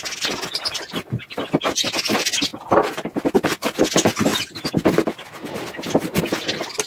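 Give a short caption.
Kitchen handling noise while mixing dough by hand.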